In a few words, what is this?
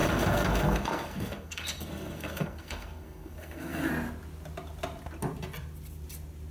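sewing machine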